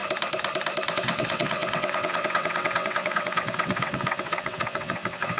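2-inch scale Minnie live-steam traction engine running, its beat and moving parts making a rapid, even clatter.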